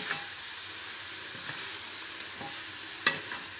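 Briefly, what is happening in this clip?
Pan of frying fusilli pasta with chicken and button mushrooms sizzling steadily as it is stirred and tossed with a spatula.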